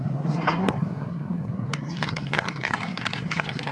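A steady low hum runs throughout, with scattered sharp clicks from about halfway on.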